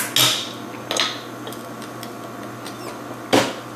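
Metal hand tool clicking and scraping against the metal cap of a glass soda bottle as it is pried at. There are four sharp clicks: one at the start, one about half a second in, one just over a second in and one near the end.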